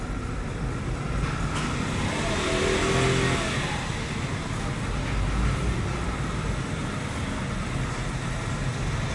Amsterdam, Nederlands - Central station Ferry
Het Ij, Veer centraal station. Crossing the river using the ferry.